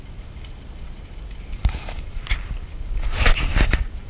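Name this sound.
knocks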